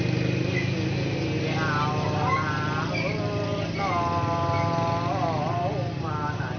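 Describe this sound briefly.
Unaccompanied Muong folk singing (hát Mường).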